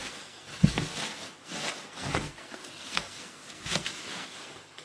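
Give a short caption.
Plastic fish-shipping bags being handled: crinkling and rustling.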